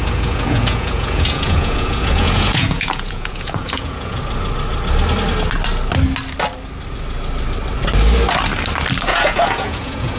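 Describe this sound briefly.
A car rolling slowly over objects on concrete, its engine a low steady rumble, with a series of sharp cracks and crunches as things break under the tyre.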